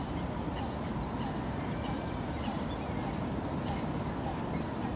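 Outdoor ambience: a steady low rumbling noise with faint, scattered bird chirps over it, fading out near the end.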